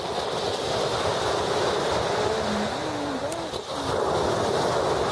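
Sea surf washing up onto a pebble beach, a wave surging in louder about four seconds in.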